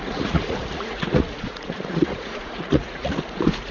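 Fast-flowing river water splashing against an inflatable kayak in irregular surges, several a second, with wind on the microphone.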